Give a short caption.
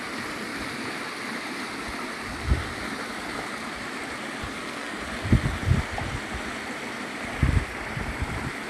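Small mountain stream running over rocks: a steady rush of water.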